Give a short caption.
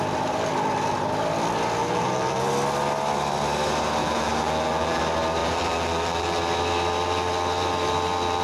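Small engine of a motorized tricycle running under way.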